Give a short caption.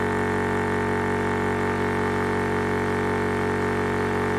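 Zhongyan electric PCP airgun compressor running steadily under load, pumping up a high-pressure air tank toward 20 MPa (3,000 psi).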